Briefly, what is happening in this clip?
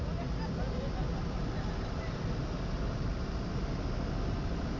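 Engine and road noise inside a moving passenger vehicle's cabin: a steady, loud drone whose low engine note shifts now and then as the vehicle changes speed, with people talking over it.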